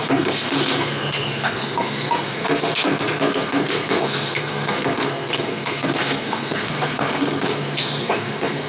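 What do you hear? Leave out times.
Spoon stirring and scraping melting chocolate and butter in a stainless-steel bowl over a double boiler.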